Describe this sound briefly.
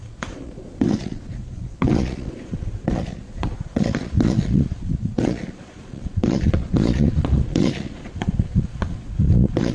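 A low-noise firework barrage cake (Wild One, 81 shots) firing.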